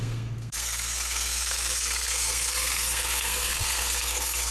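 Stovetop pressure cooker hissing steam from its weighted pressure valve: the cooker is up to pressure and venting. The hiss starts suddenly about a second in and stays loud and steady.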